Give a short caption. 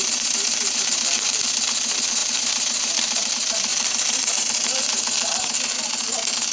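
Model V-twin steam engine running fast off a small vertical boiler: a loud, steady hiss of steam with a rapid rattling beat from the exhaust and valve gear.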